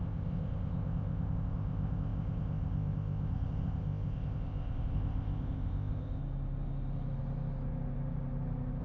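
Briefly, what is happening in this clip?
Crane's diesel engine running steadily, heard from inside the operator's cab, as the crane is worked.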